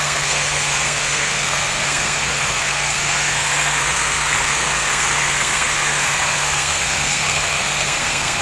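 Steady rushing of water tumbling down a stepped rock cascade, an even hiss with a faint low hum underneath.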